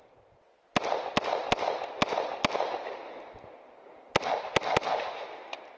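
Rapid gunshots from a scoped semi-automatic AR-style rifle: five shots about half a second apart starting about half a second in, then three more quick shots about four seconds in. Each shot is followed by a long rolling echo.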